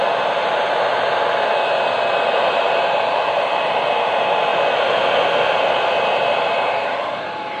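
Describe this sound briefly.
Handheld hairdryer blowing steadily with a constant whine, blowing air over wet poured acrylic paint.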